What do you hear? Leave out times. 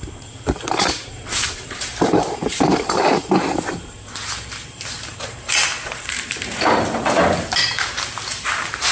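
Scattered knocks, clunks and footsteps of someone moving about and handling tools in a garage.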